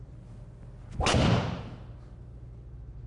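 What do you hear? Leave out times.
Tour Edge EXS 220 driver striking a golf ball.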